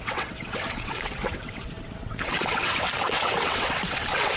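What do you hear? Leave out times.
Shallow muddy water splashing and sloshing as hands grope through it and bare feet wade in a flooded field channel, louder in several spells, over a steady low rumble of wind on the microphone.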